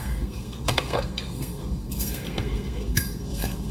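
A fork clicking and scraping against a salad dish a few times while eating: short, light clinks about a second in and again toward the end.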